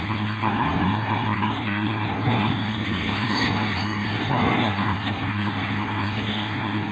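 Crawler bulldozer running steadily with a low hum, with three louder metallic clanks about a half, two and a half and four and a half seconds in.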